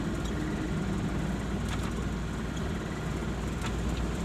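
Delivery truck's engine running, heard from inside the cab as a steady low drone, with a few faint ticks.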